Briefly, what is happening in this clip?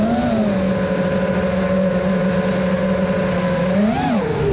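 FPV drone's brushless motors and propellers whining, the pitch constantly swooping up and down with the throttle, heard through the drone's own onboard camera.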